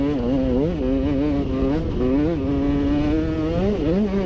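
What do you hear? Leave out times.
Dirt bike engine running hard along a rough trail, its pitch rising and falling again and again as the rider works the throttle and shifts gears.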